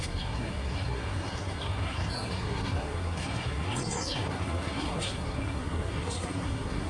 Mermaid Avenue, sound of birds.
Zoom H4n
NY, USA, 8 November 2016, ~16:00